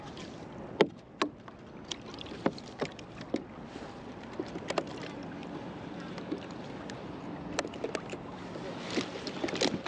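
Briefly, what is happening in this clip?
Irregular sharp clicks and knocks of a fish and tackle being handled on a plastic kayak, over a steady wash of wind and water.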